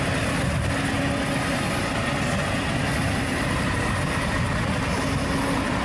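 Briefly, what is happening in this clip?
Scania R580's 16-litre V8 diesel idling steadily through its upright exhaust stack.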